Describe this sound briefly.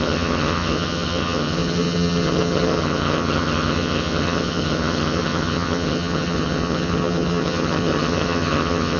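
Electric pressure washer running: a steady motor hum under the hiss of the water jet spraying onto the boat's deck.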